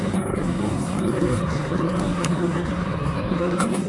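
LG MG-583MC microwave oven running on power with a newly fitted magnetron: a steady hum. Near the end the timer runs out, and the hum stops with a click.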